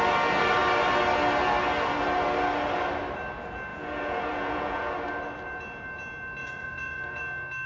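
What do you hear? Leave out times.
A diesel locomotive's air horn sounding several long blasts, the train moving past and away, while a grade-crossing warning bell rings steadily.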